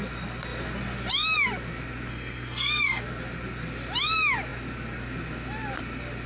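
A cat mewing three times, about a second and a half apart, each a short call that rises and falls in pitch, then a fainter one; a single sharp click near the end.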